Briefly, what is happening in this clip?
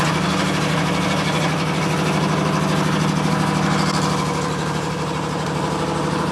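1992 Mercedes 190E's inline-six engine and loud aftermarket exhaust running while the car drives at low city speed, heard from inside the cabin. The engine has a misfire.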